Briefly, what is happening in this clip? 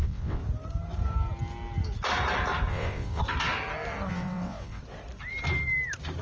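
Herd of cattle mooing over and over, many long calls overlapping one another.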